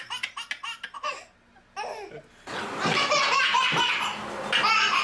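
A baby belly-laughing in quick, rhythmic bursts, then after a short pause another baby laughing over a noisier background.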